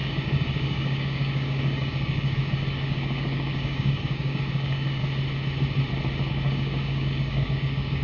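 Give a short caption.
Robinson R44 Raven II helicopter in cruise, heard inside the cabin: the steady drone of its rotors and six-cylinder Lycoming piston engine, holding an even pitch throughout.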